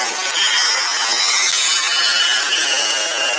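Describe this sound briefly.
Steady outdoor background hiss.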